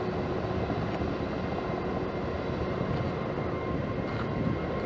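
Jet airliner engines running steadily: a dense rush of noise with thin, steady whining tones above it.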